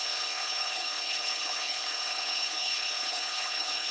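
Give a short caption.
Milling machine spindle running steadily while an end mill cuts the first channel into a small metal casting, a steady sound of several fixed tones that keeps an even level throughout.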